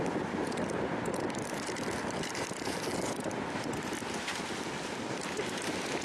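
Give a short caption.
Steady road noise from a slowly moving Audi, its tyres rolling on asphalt close by. Over it, a smartphone dragged on a string scrapes and skitters across the road surface with faint irregular ticks.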